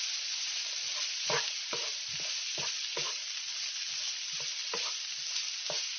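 Mixed vegetables sizzling in oil in a non-stick frying pan, a steady hiss, as a wooden spatula stirs them, scraping and knocking against the pan every fraction of a second.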